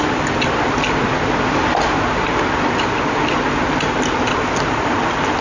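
Close-up eating sounds: small wet clicks and smacks of chewing and of fingers pulling apart jackfruit bulbs and toast, coming unevenly two or three times a second over a steady hiss, with one slightly louder click about halfway through.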